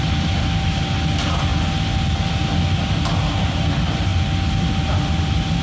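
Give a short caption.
Steady low mechanical hum of a commercial kitchen's fans and machinery.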